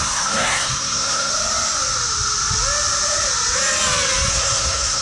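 Small FPV racing drone's motors and propellers whining, the pitch swooping up and down with the throttle and then wavering as it flies. Behind it runs a steady chorus of periodical cicadas.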